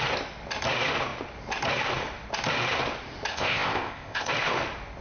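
Food processor pulsed about seven times in quick succession, roughly once a second, each pulse a short whirr of the blade chopping mango chunks into a tomato salsa.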